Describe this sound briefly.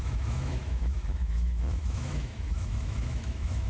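Chokeless, Holley-carburetted LT1 small-block V8 on a cold start.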